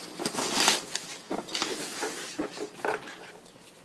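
A hand rummaging in a woven-fabric pistol case: irregular rustles, scrapes and small clicks as the pistol is drawn out, growing quieter toward the end.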